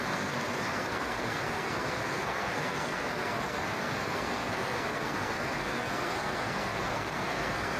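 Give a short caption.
Steady rush of flowing stream water, even and unbroken.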